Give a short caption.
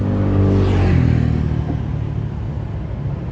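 A motor vehicle driving past.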